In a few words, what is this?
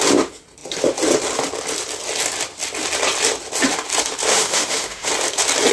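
tissue paper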